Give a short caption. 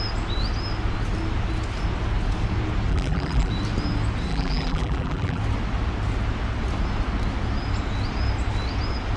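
Footsteps walking along a road.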